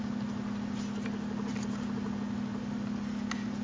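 Steady low background hum, with a few faint light ticks from fingers handling a plastic sunglasses frame.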